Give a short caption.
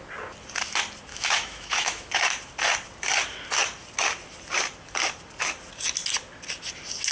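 Thick puréed potato-vegetable soup simmering in a pot.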